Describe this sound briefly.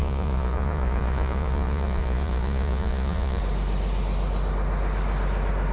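Caterpillar D7 crawler dozer's diesel engine working as the blade pushes earth and rock.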